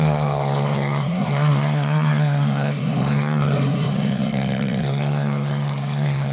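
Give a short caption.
Quad bike engine running at high revs under load on a sand hill climb, its pitch wavering with the throttle.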